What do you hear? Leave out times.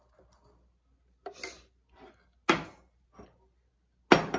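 A metal spoon scooping and scraping thick yogurt out of a metal pan and plopping it into glass jars, with irregular clinks, knocks and scrapes throughout.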